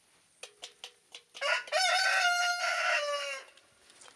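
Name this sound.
rooster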